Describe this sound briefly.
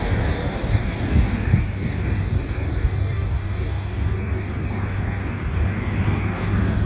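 Steady outdoor road-traffic rumble, with wind buffeting the microphone.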